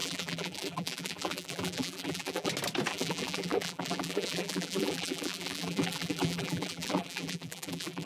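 Heavy rain mixed with hail pelting a car's roof and windshield, heard from inside the cabin as a dense, irregular patter of sharp hits. It cuts off suddenly near the end.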